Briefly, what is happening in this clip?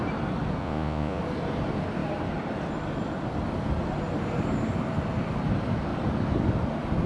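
Jet engines of a Boeing 767-200 freighter landing and rolling out on the runway.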